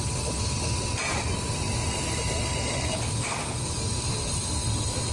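Railway turntable turning with a small steam tank locomotive on it: a steady low rumble with a thin steady whine above it, and a sharp mechanical clank twice, about two seconds apart.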